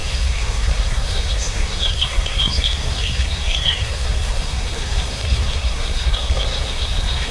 Berlin, Buch, Mittelbruch / Torfstich - wetland, nature reserve
15:00 Berlin, Buch, Mittelbruch / Torfstich 1